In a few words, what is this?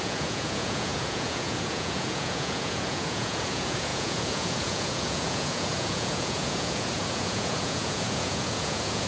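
stream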